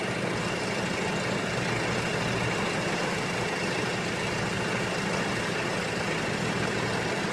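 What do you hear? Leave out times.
Cessna 182 JT-A's four-cylinder turbocharged Jet-A diesel engine running steadily on the ground just after start-up, heard from inside the cabin.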